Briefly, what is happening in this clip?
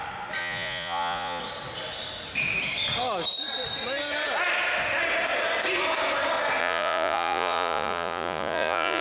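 Indoor basketball game: a ball bouncing on the court amid players' voices and calls, carrying through a large gym hall.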